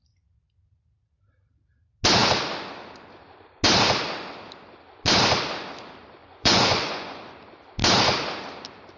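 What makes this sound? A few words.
pistol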